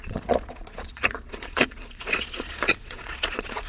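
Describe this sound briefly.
Close-miked chewing of a mouthful of double cheeseburger.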